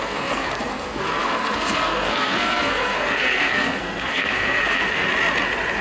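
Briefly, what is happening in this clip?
Scale RC crawler's electric motor and gears whining as it drives through shallow creek water, over the sound of water splashing and flowing.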